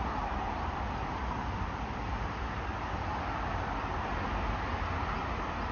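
Steady road traffic noise: an even, continuous hum of vehicles with a low rumble underneath.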